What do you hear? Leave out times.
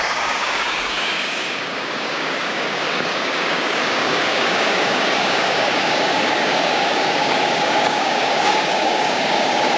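A shallow stream running over stones and gravel: a steady rush of water.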